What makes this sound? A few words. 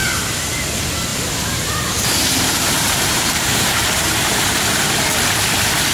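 fountain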